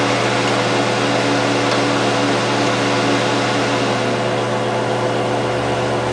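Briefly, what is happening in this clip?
Computer fans running steadily: the Zalman CNPS9500 CPU cooler's fan and an LED case fan give an even whir with a steady hum, and a few faint ticks.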